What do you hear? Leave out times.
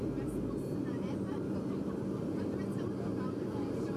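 Steady cabin noise inside a jet airliner descending on approach: a continuous low drone of engines and rushing air.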